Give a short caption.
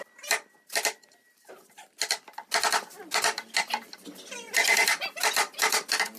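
Wood chisel chopping and paring out the waste of corner joints in a pine board: sharp, irregular knocks coming in quick clusters.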